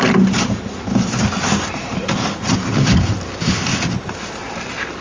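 A wheelbarrow being handled and tipped onto its side in snow: a loud knock right at the start, then several scattered knocks and scrapes over the next few seconds.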